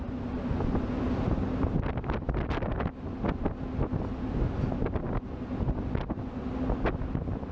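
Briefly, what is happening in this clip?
Strong wind buffeting the microphone over the steady hum of a tugboat's engines running.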